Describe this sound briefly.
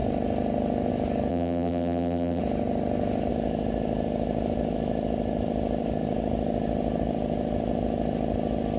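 Belt-driven electric air compressor running steadily, its piston pump charging the tank during a timed pump-up test to measure its airflow.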